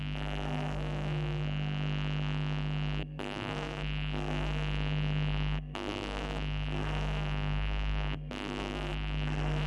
Sound effects > Objects / House appliances
LED Transformer Electromagnetic Field Recording
Electromagnetic field recording of an LED transformer Electromagnetic Field Capture: Electrovision Telephone Pickup Coil AR71814 Audio Recorder: Zoom H1essential
coil, electric, electrical, electromagnetic, field, field-recording, LED, magnetic, noise, transformer